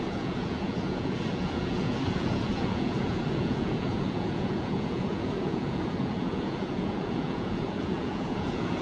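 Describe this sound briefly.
Ocean surf: small waves washing in, heard as a steady deep rush without distinct separate breaks.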